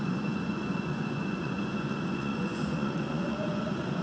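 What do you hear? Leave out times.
Busan Metro Line 3 train pulling out of a station and accelerating, heard from inside the car.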